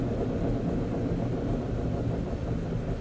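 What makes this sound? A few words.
car interior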